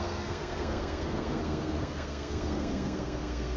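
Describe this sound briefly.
Street go-kart engines running as the karts drive along a city road, a steady low rumble with a pitched engine note that shifts now and then.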